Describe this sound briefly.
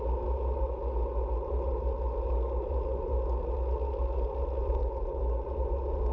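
Steady wind and road noise on a bicycle-mounted camera while cycling, with a heavy low rumble from wind buffeting the microphone.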